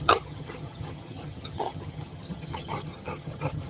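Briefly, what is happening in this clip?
Rottweiler panting in short, even breaths.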